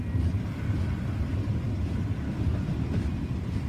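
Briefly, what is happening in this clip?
Double-stack container well cars of an intermodal freight train rolling past, giving a steady low rumble of steel wheels on rail.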